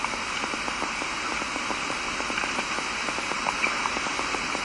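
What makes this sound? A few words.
background noise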